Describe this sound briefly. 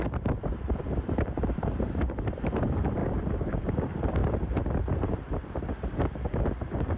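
Wind buffeting the microphone in uneven, rumbling gusts from a moving car, with the car's running noise beneath it.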